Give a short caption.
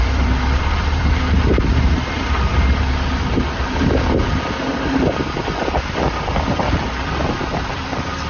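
Link-Belt 490 X4 crawler excavator's diesel engine working under load, swelling and easing as the machine digs, swings and dumps, with irregular knocks and clatter from the bucket and dirt.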